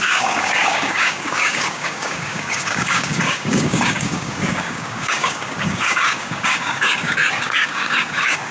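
Pit bulls play-wrestling, breathing hard in quick, irregular bursts, with a few sharp clicks and scuffles between them.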